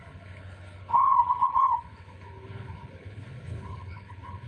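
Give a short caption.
Zebra dove (perkutut) cooing.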